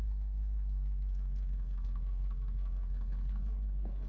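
Buick 455 V8 with a newly broken-in Stage 1 camshaft running at a steady, even speed while the car drives. It is heard from inside the cabin as a low rumble.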